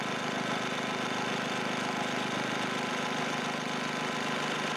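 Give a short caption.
Scroll saw running and cutting through a wooden wingtip block, a steady buzz from the reciprocating blade.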